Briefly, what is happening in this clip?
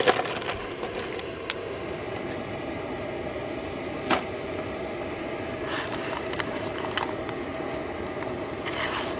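Camp cooking: a steady hiss of a gas burner and food in a hot cast-iron pan.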